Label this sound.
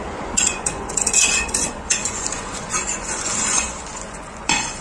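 cake server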